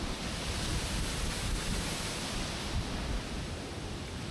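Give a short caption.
Steady rushing of a waterfall, a loud even hiss with an uneven low rumble underneath.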